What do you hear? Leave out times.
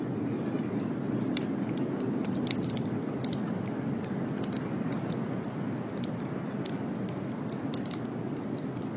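Irregular sharp clicks and ticks, a few of them louder, over a steady low hiss.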